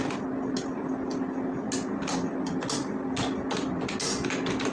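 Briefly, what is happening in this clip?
Typing on a computer keyboard.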